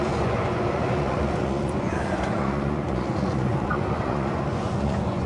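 Mercedes-Benz Actros lorry driving on a wet road, heard from inside the cab: a steady drone of diesel engine and tyre noise.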